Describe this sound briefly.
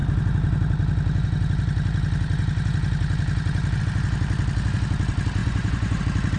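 Ducati Hypermotard 950 SP's 937 cc L-twin engine idling steadily through its exhaust, an even, rapid low pulse with no revving.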